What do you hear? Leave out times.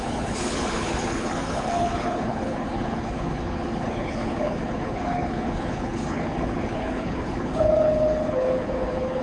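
New York City subway train running on the rails, a steady rumble of wheels and cars with a few short high tones.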